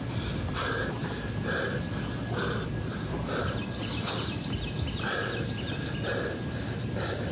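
A man breathing hard, panting in rhythm about once a second, out of breath partway through heavy sets of push-ups.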